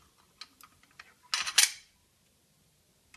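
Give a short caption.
La Pavoni lever espresso machine's portafilter being worked loose and set down on the metal drip tray: small clicks and knocks.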